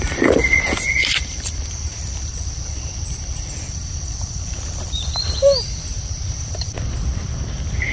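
Outdoor ambience with a steady high insect drone. A few sharp clicks come in the first second and a half, the loudest about a second in, and a short falling chirp sounds about halfway through.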